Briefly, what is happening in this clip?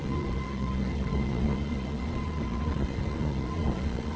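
Engine of a passenger launch running steadily under way: a low, even rumble with a thin steady whine above it.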